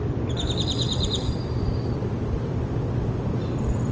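A bird calling: a quick, high string of about nine notes lasting under a second, followed by a short thin whistle, over a steady low background hiss.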